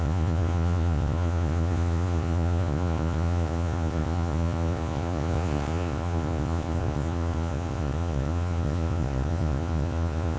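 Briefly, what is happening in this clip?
Shuttle vehicle's engine running steadily with a low hum, easing off slightly in level over the stretch.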